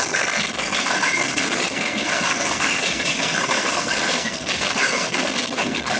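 Freight train's open-top hopper cars rolling past close by over a rail crossing diamond: a loud, steady rumble and rattle of steel wheels on rail, with clattering as the wheels cross the diamond's gaps.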